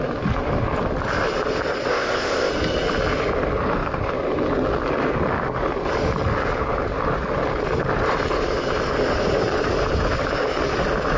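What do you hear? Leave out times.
Fatbike riding along a dirt and gravel forest trail: a steady rush of the wide tyres rolling on the trail, mixed with wind buffeting the handlebar-mounted microphone.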